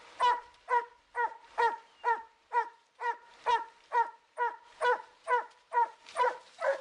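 Treeing Walker coonhound giving a steady chop bark up a den tree, about two barks a second: the sign that the dog has a raccoon treed. The barking stops about six and a half seconds in.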